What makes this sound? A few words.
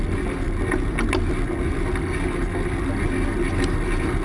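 wind noise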